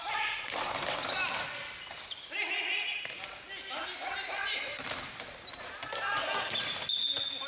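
Futsal players calling out to each other in a gymnasium with echo, over the thuds of a futsal ball being kicked on the court. Two sharp kicks stand out in the second half, followed near the end by a short high squeak, typical of sneakers on the wooden floor.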